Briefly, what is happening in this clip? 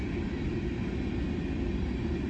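Freight train of covered hopper cars rolling past at speed: steady, loud running noise of steel wheels on the rails.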